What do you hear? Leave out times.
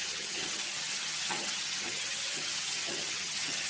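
Chopped onions sizzling as they fry in hot ghee in a pan, stirred with a spatula that scrapes a few times.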